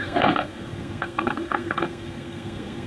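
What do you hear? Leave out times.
Pages of a hardback book being turned and handled.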